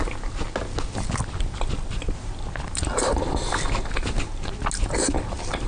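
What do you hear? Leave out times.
A person eating close to a clip-on microphone: biting and chewing, with many sharp crackling clicks at irregular intervals.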